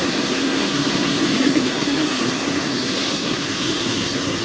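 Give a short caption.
Double-stack intermodal well cars rolling past on jointless track: a steady rumble of steel wheels on rail.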